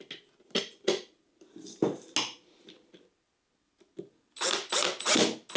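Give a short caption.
Handling noise: a scatter of sharp clicks and knocks as a plastic light fixture and a cordless drill are picked up and set down on a tabletop.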